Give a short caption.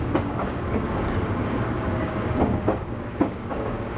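Interior running sound of a 117 series electric multiple unit's motor car: wheels clattering and knocking over the rails.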